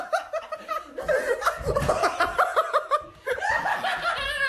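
A woman laughing hard in quick repeated high-pitched bursts, with a falling shriek near the end.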